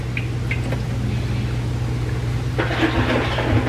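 Milk pouring in a steady stream from a carton into a slow-cooker crock.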